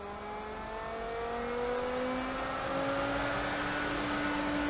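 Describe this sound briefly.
1.5 horsepower Pentair variable-speed pool pump motor ramping up to its maximum speed of 3,450 RPM.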